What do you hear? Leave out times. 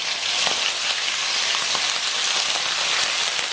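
Raw chicken strips sizzling steadily as they fry in hot vegetable oil in a wok.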